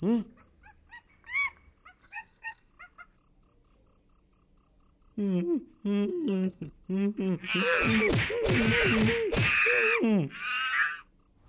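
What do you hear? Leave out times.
Crickets chirping in a steady, rapid, high-pitched pulse.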